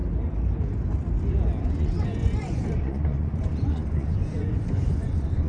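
Outdoor ambience: a steady low rumble with indistinct, faraway voices of passers-by.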